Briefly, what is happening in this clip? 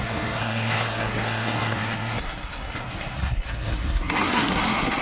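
Antique farm tractor and combine engines running in a string of short field recordings.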